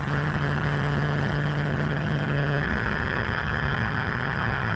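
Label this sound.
motorized bicycle engine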